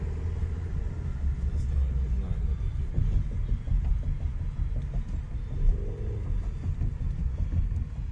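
Steady low rumble of a car's engine and road noise, heard from inside the cabin while driving slowly in traffic.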